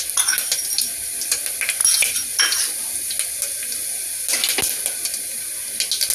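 Mustard seeds, cumin and curry leaves frying in hot ghee in a pressure cooker: a steady sizzle with many sharp, irregular pops as the seeds crackle. This is the tempering (tadka) stage, the ghee hot enough to make the seeds splutter.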